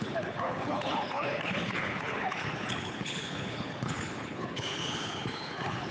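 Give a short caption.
Several basketballs dribbling on a hardwood gym floor in many overlapping bounces, with short high squeaks of sneakers as players cut, echoing in a large gym hall. Voices are heard in the background.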